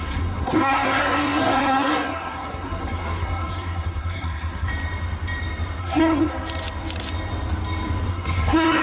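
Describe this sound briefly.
Norfolk Southern diesel locomotive's multi-chime air horn sounding the grade-crossing pattern: long, long, short, long. Two more long blasts follow.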